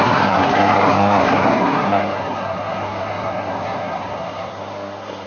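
Washing-machine single-phase capacitor-run AC motor switched on at 230 V mains: it starts suddenly and runs with a steady hum. A rushing noise is loudest at switch-on and dies down over the next few seconds.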